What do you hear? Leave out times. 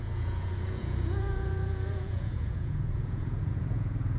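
Street traffic: a steady low engine rumble of passing motor vehicles, motorcycles among them.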